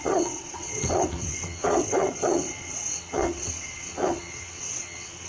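Frogs croaking at night, seven short croaks at uneven intervals over the first four and a half seconds, over a steady high hiss.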